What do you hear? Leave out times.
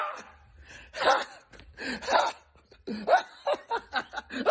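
A man laughing hard in a long run of short bursts.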